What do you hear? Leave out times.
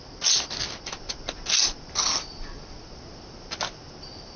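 Paper Zippo replacement-wick packet being torn open and the cotton wick pulled out.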